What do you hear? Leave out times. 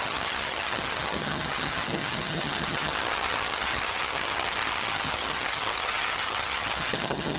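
Heavy rain pouring steadily onto grass and a flooded concrete path.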